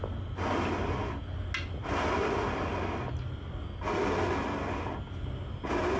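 Four long breaths blown onto smouldering charcoal in a small burner to coax it to catch, each a rush of air lasting about a second. A single sharp click comes just under two seconds in.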